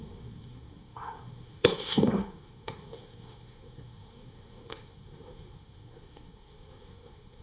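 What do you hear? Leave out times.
Metal icing spatula working whipped-cream icing on a cake, mostly quiet.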